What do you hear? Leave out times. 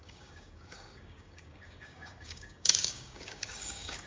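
Stainless-steel wire bird trap being handled: its wire door and flap click and rattle.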